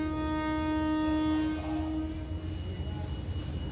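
Air horn of the Hitachi 4516 diesel-electric locomotive held on one steady note, cutting off about two seconds in. A low rumble of the train continues underneath.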